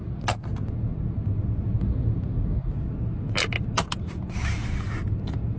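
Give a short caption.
Car engine idling, a steady low rumble heard inside the cabin.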